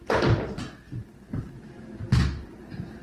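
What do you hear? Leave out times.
Knocks and thumps of indoor mini-basketball play: a small ball hitting a plastic backboard and rim, bouncing on a hard floor, and feet landing from jumps.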